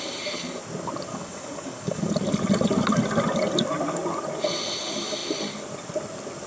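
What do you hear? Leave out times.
Scuba diver breathing through a regulator underwater, about six breaths.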